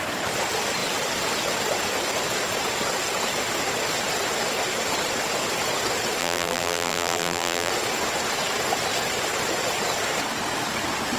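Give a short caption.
Shallow stream water rushing steadily over and through a slatted bamboo fish trap.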